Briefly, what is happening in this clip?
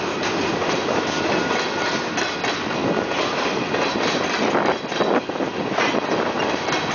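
A freight train's covered hopper cars rolling steadily past a grade crossing, with a continuous rumble and a rapid clatter of wheels over the rail joints and crossing.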